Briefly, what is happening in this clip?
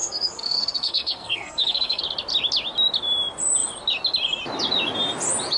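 European robins singing: a near-continuous run of short, high, varied phrases.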